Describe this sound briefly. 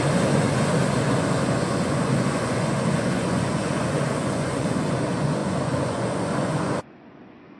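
Messerschmitt Me 262's twin jet engines running as it taxis.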